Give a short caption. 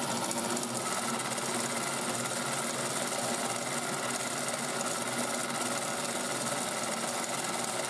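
Small electric motor of a 1980s Nikko America Mighty Washer toy washing machine running its fast spin (dry) cycle, the drum spinning very fast.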